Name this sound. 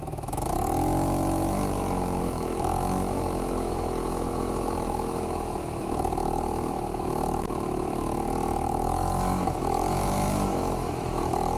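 quad bike engine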